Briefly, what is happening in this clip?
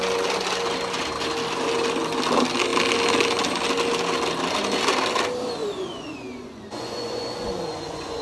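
Bagless upright vacuum cleaner running steadily on carpet with a high motor whine.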